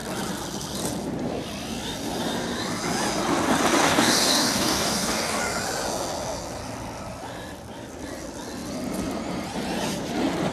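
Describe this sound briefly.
Traxxas electric RC truck's motor whining up and down in pitch as it speeds up and slows, with its tyres crunching over sand and grit.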